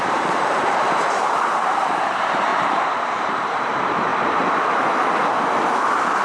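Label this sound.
traffic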